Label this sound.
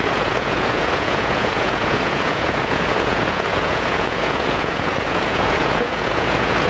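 rain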